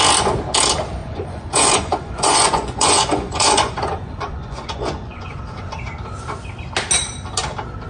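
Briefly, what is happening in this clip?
Hand ratchet wrench backing out a bolt under the car during transmission removal.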